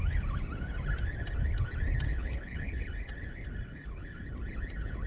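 Wind buffeting the microphone in a loud, steady rumble, with a wavering high-pitched whine of short chirps running over it.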